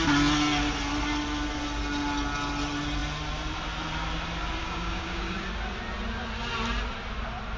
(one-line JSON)
{"title": "Lillingstone Dayrell with Luffield Abbey, UK - british motorcycle grand prix 2016 ... moto grand prix ...", "date": "2016-09-03 13:30:00", "description": "moto grand prix free practice ... Vale ... Silverstone ... open lavalier mics clipped to clothes pegs fastened to sandwich box on collapsible chair ... umbrella keeping the rain off ... very wet ... associated sounds ... rain on umbrella ...", "latitude": "52.07", "longitude": "-1.02", "timezone": "Europe/London"}